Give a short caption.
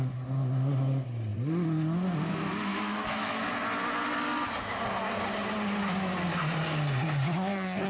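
Ford Escort rally car engine revving hard, its pitch climbing and falling again and again as the driver shifts and lifts, with the tyres skidding as the car slides.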